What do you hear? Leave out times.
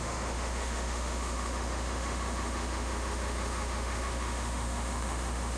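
Large milling cutter taking a heavy cut in a thick steel plate.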